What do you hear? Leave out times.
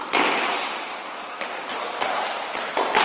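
Tennis rackets striking the ball in a rally.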